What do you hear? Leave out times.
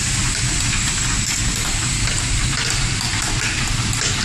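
Rotary tablet press running as it presses effervescent tablets: a steady motor hum and a high whine under a rapid, irregular clatter of sharp clicks from the punches and turret.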